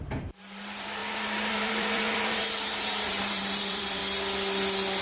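Dekton DK115 mini circular saw's 1500 W motor starting about half a second in and running up to a steady whine. From about two and a half seconds in, the blade cuts through a wooden board, adding a rasping noise; the cut goes smoothly.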